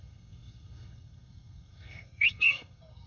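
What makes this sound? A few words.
puppy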